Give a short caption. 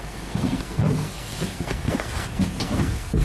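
Footsteps and dull knocks on a boat's cockpit deck, about a dozen irregular thuds as someone steps across it.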